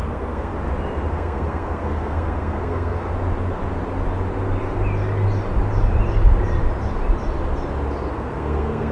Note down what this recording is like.
City noises captured from the viewpoint above so-called stairs to nowhere.